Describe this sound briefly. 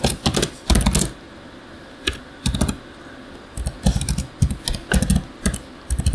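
Typing on a membrane computer keyboard: sharp key clicks in irregular bursts, broken by short pauses.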